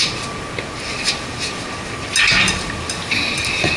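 Handling noise as a person crouches to place treats on the floor next to a dog: small clicks and rustles, with a louder rustle about two seconds in.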